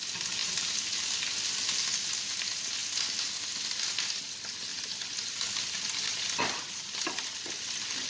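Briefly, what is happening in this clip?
Sliced onions sizzling as they saute in a hot frying pan, stirred with a spatula.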